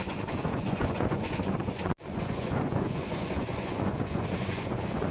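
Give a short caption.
Express passenger train running at speed, heard from an open coach doorway: a loud, steady rush of wheels on rail and wind, with clickety-clack from the track.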